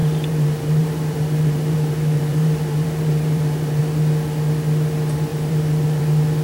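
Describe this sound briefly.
A steady low hum with a constant pitch and an even background hiss.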